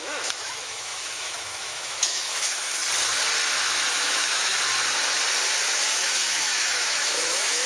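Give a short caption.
The Buick LeSabre's 3.8-litre V6 idling steadily, running well.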